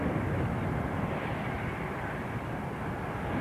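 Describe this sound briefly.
Steady low rumble, typical of a Class 08 diesel shunter's engine running in the yard, with no clear beat or change.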